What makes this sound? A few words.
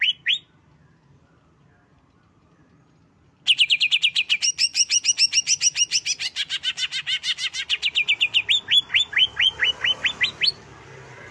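songbird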